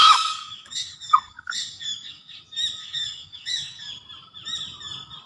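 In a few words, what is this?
junglefowl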